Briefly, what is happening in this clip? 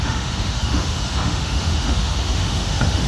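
BR Standard Class 4MT steam locomotive passing close by at slow speed. First a steady steam hiss that swells.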